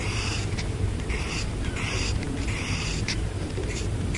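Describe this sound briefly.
Pencil scratching faintly on paper in many quick, short strokes, shading in a drawn design.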